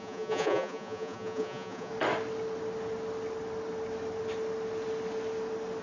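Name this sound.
animal pelt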